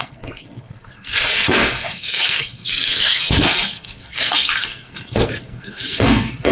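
Tissue paper rustling and crinkling as sneakers are pulled out of a cardboard shoebox, broken by several sharp knocks as the shoes and box are handled.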